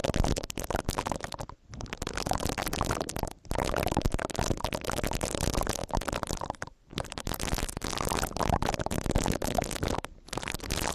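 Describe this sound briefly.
Silicone bristle ear-pick brushes twisting and rubbing right inside the grilles of a stereo microphone's two capsules, giving dense, crackly scratching with a few short pauses.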